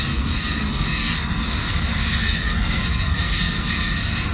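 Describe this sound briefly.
Steady engine and road rumble heard from inside a vehicle's cabin while it drives along a wet road.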